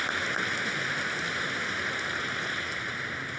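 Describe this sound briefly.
Audience applause.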